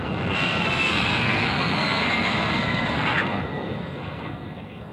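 De Havilland Vampire jet fighter flying past: a high engine whistle sliding slowly down in pitch over a loud rushing noise that fades toward the end.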